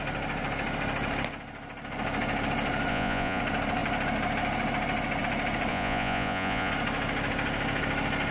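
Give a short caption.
Concrete mixer truck's diesel engine idling steadily.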